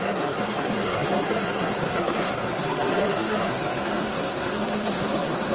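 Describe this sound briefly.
Wood lathe running steadily, spinning an off-centre workpiece mounted on an offset chuck, with a steady hum of several tones. Abrasive cloth is held against the spinning wood, adding a steady hiss.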